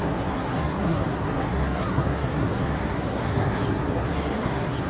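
Steady low rumble of distant expressway traffic.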